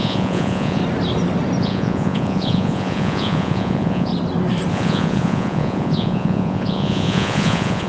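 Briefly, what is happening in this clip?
Lakeshore ambience: small waves lapping on a stony shore over a steady low hum from a distant motor, with many short high ticks scattered throughout.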